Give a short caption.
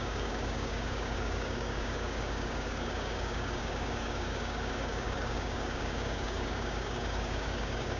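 2015 Ford F-150 engine idling steadily, running again after a crank-no-start caused by a loose fuse-panel terminal.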